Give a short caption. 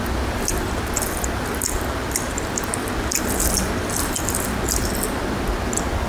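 Close-up mouth sounds of a person chewing a handful of rice and chicken curry, with many short wet smacks and clicks, while fingers squish and mix rice and curry on the plate. A low steady hum sits underneath.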